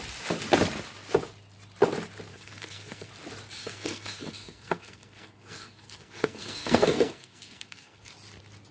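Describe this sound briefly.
Cardboard shoe boxes and tissue paper being handled: irregular knocks, taps and rustling as lids go on and boxes are moved about.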